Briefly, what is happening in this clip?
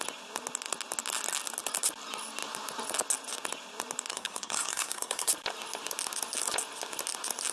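Paper pages of hand-drawn flipbooks riffling off a thumb: a dense, rapid run of small paper ticks and flutters.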